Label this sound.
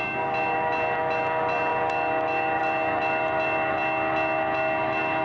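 train horn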